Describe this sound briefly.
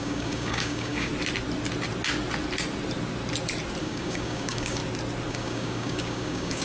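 Scattered small clicks and taps from a cat being hand-fed with chopsticks, over a steady low room hum.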